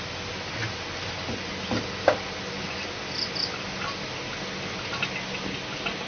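Knife and frog being handled on a wooden cutting board: a few small taps and clicks, the sharpest about two seconds in and near the end, over a steady low hum. Short high chirps come twice in quick succession about three and a half seconds in.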